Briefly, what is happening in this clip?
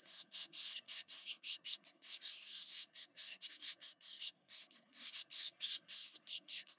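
Eurasian blue tit nestlings, 18 days old, calling from inside the nest box in a rapid, high-pitched begging chorus.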